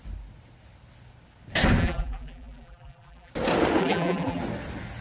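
A door shutting with one heavy thump about two seconds in. A little past halfway, a steady rushing noise starts suddenly and slowly eases off.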